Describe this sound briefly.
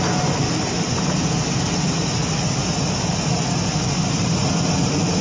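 Steady hiss over a low hum from a single-car KiHa 125 diesel railcar idling, standing at the platform.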